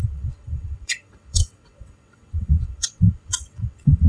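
Close-up chewing and mouth sounds: soft low thuds at an uneven pace, with a few sharp lip-smacking clicks.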